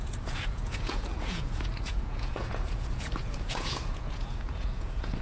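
Tennis racket strikes on the ball during a rally: two sharp pops about two and a half seconds apart, the second the loudest, with fainter knocks between them.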